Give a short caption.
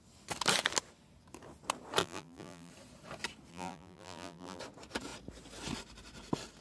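Plastic packaging of a tuna salad and crackers kit being torn open and crinkled, with many sharp crackles and clicks.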